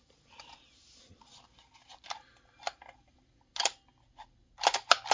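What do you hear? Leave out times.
A plastic action figure being handled: scattered light clicks from its articulated plastic flippers and joints.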